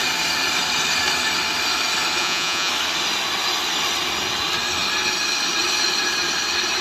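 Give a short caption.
Kubota M6040SU tractor's diesel engine running steadily under load while driving a rotary tiller through wet paddy mud.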